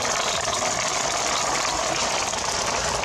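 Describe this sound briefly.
Plastic toy dump truck rolling over gritty concrete and sand, its wheels and body rattling and scraping, with sand pouring from its tipper bed.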